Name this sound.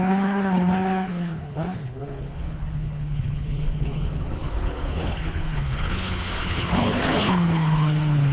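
rally car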